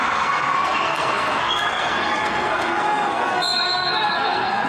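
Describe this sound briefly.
Echoing crowd chatter and voices in a large sports hall at a wrestling tournament.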